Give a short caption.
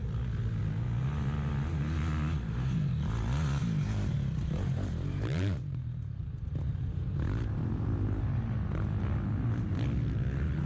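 Off-road motorcycle engines running and revving as dirt bikes ride through sand, the engine note rising and falling.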